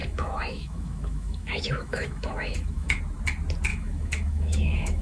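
Soft whispering, with a run of light clicks in the second half.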